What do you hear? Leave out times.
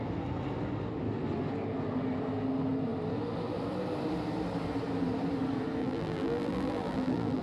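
Several winged sprint cars' V8 engines running together at moderate revs, their pitch gently rising and falling as they circle the dirt oval.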